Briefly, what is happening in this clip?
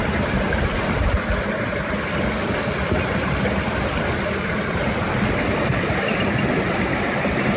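Steady outdoor background hiss.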